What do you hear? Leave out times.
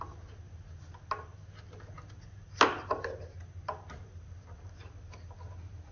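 Hands working a wiring harness connector through a motorcycle's plastic fairing bracket: scattered light clicks, knocks and rubbing of plastic and wire.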